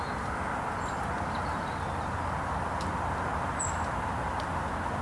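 Steady outdoor background noise, with a few faint, brief high chirps of small birds.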